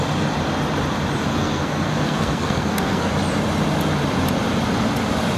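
Boat engine idling with a steady low hum; its lowest note drops away about four seconds in.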